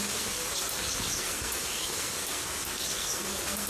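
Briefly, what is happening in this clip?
Outdoor rural ambience: a steady even hiss of background noise, with scattered faint, short high chirps.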